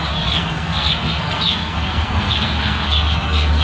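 A flock of day-old chicks peeping without a break: many short, high cheeps, each falling slightly in pitch, overlapping one another over a low steady hum.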